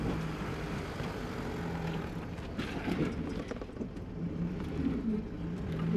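Mazda BT-50 ute's diesel engine running at low revs as it crawls down a rocky washout, with rough crunching and scraping from tyres and underbody on rock and clay about halfway through.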